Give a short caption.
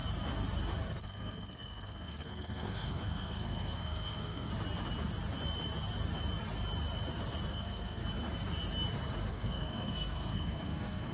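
A steady, high-pitched drone of forest insects.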